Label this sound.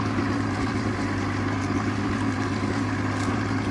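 outboard motor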